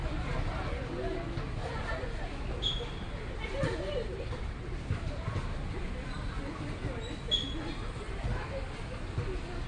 Play sound, Zoom H4n+ Soundman OKM II